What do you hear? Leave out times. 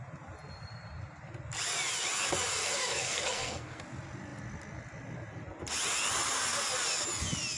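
Power drill driving screws into the rim of a wooden blower housing.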